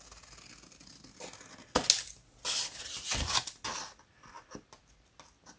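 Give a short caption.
Scissors cutting through a sheet of paper in short crisp snips.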